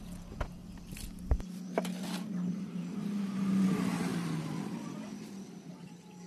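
Water poured from a plastic dipper splashing onto a rose stem and potting soil, with a few sharp clicks early on. Then a motor vehicle passes, swelling to its loudest about three and a half seconds in and fading, over a steady low hum.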